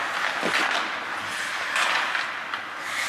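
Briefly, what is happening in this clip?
Ice hockey play: skate blades scraping the ice over a steady hiss of rink noise, with a few sharp knocks of sticks and puck.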